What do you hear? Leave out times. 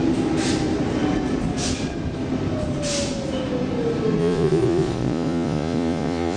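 Stockholm metro C14 train braking into a station, heard from inside the car: steady running rumble with a whine that falls in pitch as the train slows.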